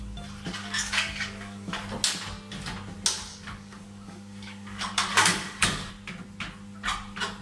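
Plastic grille cover of a ceiling exhaust fan being handled and pushed back into its vent opening: a series of irregular clattering knocks and clicks, busiest about five to six seconds in. Under them is a steady low hum of the exhaust fan running.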